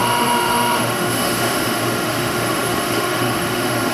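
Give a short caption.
Okuma Millac vertical machining center spiral milling 4340 heat-treated alloy steel on a 4-axis rotary table, without coolant: steady spindle and cutting noise.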